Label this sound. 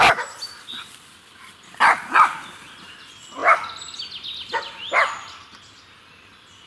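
dog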